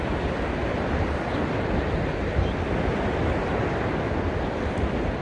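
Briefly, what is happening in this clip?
Ocean surf breaking and washing in, with wind: a steady, even rush of noise.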